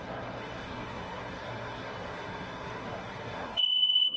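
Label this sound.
smoke alarm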